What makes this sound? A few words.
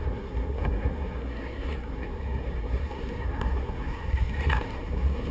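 kayak paddling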